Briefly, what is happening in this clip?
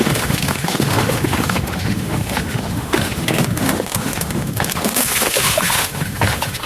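A wet gillnet being hauled by hand over the tube of an inflatable boat: water splashing and dripping, with many scattered knocks and rustles as the net and floats come aboard.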